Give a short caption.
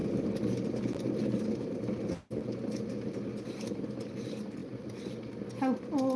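Hand peeler scraping strips of skin off a raw potato in quick strokes, over a steady low background noise with a faint hum.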